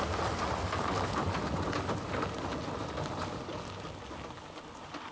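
Rain pattering: a dense run of many small drop ticks over a steady low rush, fading out over the last couple of seconds.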